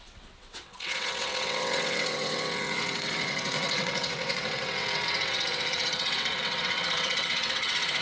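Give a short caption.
Wood lathe spinning a burl-and-resin blank while a gouge cuts it: a steady hiss of the cut over the lathe's hum.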